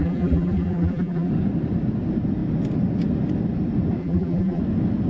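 Steady low rumble of a Boeing 747 airliner in flight, engine and airflow noise heard inside the cabin at a window seat, as the aircraft begins its descent. A few faint ticks come about three seconds in.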